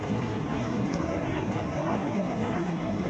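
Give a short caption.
Steady jet-engine and rolling noise of a Jeju Air Boeing 737 taxiing at low thrust, heard inside the cabin at a window seat over the wing. The level stays even throughout, with no rise of takeoff power.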